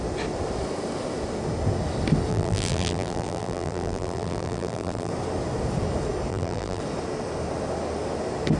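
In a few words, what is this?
handling noise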